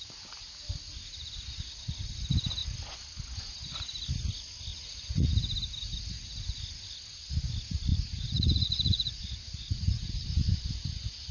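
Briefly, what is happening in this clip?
Autumn field insects, crickets among them, chirping in steady pulsed trills.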